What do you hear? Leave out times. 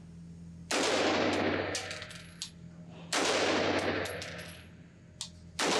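Sig Sauer MCX-Spear LT 5.56 pistol with an 11.5-inch barrel firing slow, aimed single shots.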